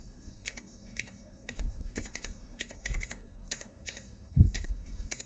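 Computer keyboard being typed on: an uneven run of short key clicks, with one heavier thump about four and a half seconds in.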